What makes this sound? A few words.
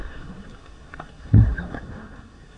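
kayak paddling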